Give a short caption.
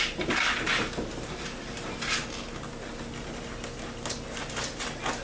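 Christmas wrapping paper crinkling as a gift is unwrapped, with scattered light clicks.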